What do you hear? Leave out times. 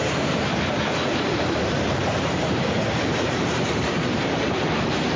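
Freight train's covered hopper cars rolling past close by: a loud, steady rumble and clatter of steel wheels on the rails.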